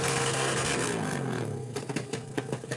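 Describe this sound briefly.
Suzuki Satria FU drag bike's single-cylinder four-stroke engine with a DOS exhaust, first accelerating away at full throttle, its pitch climbing through several gear changes and fading as it pulls off.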